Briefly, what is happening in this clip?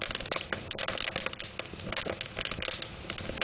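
Wood fire crackling in a fireplace: a dense, uneven run of sharp snaps and pops from burning split logs.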